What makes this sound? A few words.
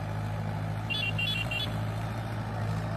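tractor engine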